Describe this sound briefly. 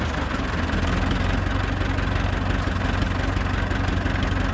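Ursus C-360 tractor's four-cylinder diesel engine running steadily.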